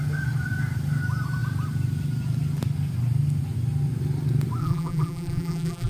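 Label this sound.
rumble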